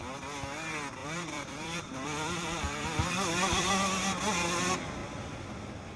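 Yamaha motocross bike engine revving hard, its pitch rising and falling with each throttle blip and gear change as it is ridden over a dirt track. It is heard from a camera mounted on the bike. About five seconds in the throttle closes and the engine drops to a quieter, lower running sound.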